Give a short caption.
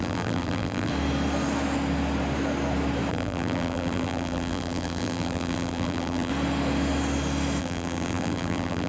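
Jet airliner engines running at the airport: a steady low drone that neither builds nor fades.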